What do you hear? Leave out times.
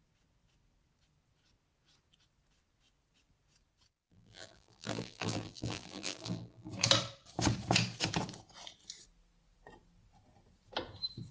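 Cotton swab rubbing excess glue off a freshly glued wooden knife handle in quick, short scratchy strokes.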